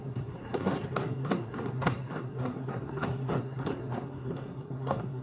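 Royal RVV500 vending machine door thudding shut at the start, then a run of quick metallic clicks, about three or four a second, as the door's lock handle is turned to draw the door tight, over the machine's steady low hum.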